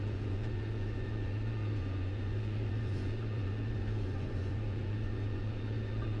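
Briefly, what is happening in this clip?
John Deere 6110R tractor's four-cylinder diesel engine running steadily under load while mowing thick hay with a PTO-driven disc mower, heard from inside the cab as a constant low drone.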